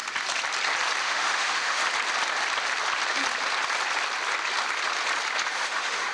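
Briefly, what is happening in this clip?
A large crowd applauding.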